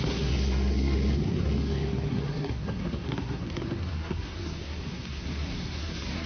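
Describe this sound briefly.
Steady rain falling on a wet road and roofs, with many small drop patters.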